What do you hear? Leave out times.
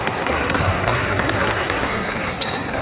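A few sharp ticks of a celluloid table tennis ball striking the table and bats, over the steady background noise of a large sports hall.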